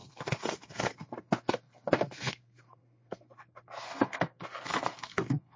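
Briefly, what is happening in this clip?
Sealed trading-card box being slit open and its plastic and foil wrapping torn off.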